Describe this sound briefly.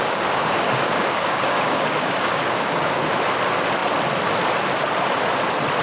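A rocky mountain stream rushing over boulders and small cascades, a steady, even rush of water.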